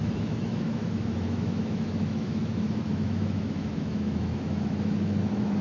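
Residential street ambience: a steady low rumble of distant traffic with a constant engine-like hum.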